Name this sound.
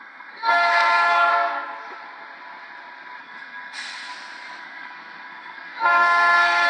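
train horn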